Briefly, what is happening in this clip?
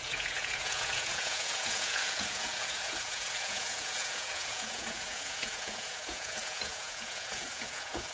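Shrimps sizzling in hot oil in a non-stick wok, with a wooden spatula stirring and now and then clicking against the pan.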